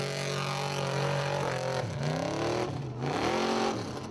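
Formula Offroad modified 4x4 buggy's engine revving hard, held high at first, then dipping and climbing in pitch twice.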